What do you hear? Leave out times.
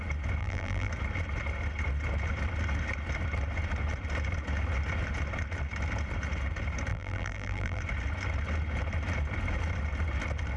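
360 sprint car's V8 engine running hard at racing speed, heard from on board the car with a heavy low rumble.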